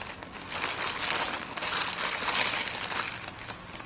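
Rustling and crinkling of small items being rummaged through in a box of junk-drawer odds and ends, with a few light clicks, fading out after about three and a half seconds.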